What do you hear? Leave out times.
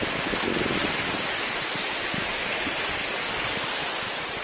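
Small, choppy lake waves breaking and washing up onto a sandy beach: a steady wash of surf.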